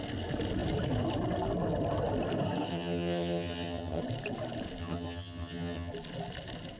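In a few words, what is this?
scuba bubbles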